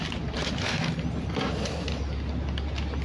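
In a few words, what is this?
plastic bag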